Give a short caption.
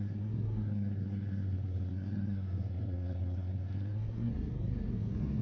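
ATV engine running under way at varying throttle on a dirt trail, its pitch easing up and down with speed, heard from the rider's own quad.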